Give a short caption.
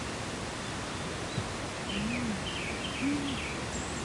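A steady, even hiss of outdoor background noise, with small birds chirping a few times.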